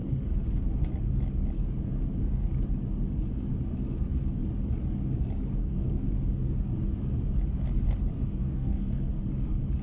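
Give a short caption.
Car cabin noise while driving on a snow-packed road: a steady low rumble of the engine and tyres. A few faint, short ticks are scattered through it.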